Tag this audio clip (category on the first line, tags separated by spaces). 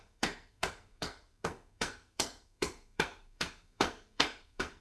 Sound effects > Human sounds and actions
Applause FR-AV2 Rode Solo-crowd Applaud indoor XY person individual clapping solo NT5 Applauding AV2 Tascam clap